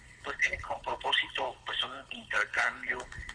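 A man speaking Spanish, his voice carried over a telephone line.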